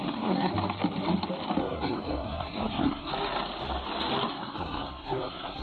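A wooden sled being pulled over packed snow: the runners scrape and crunch steadily, with many small clicks and a low rumble throughout.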